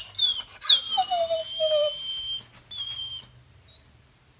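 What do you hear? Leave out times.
Labradoodle whining: a series of short high-pitched whines.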